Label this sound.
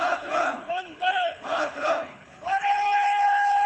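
crowd chanting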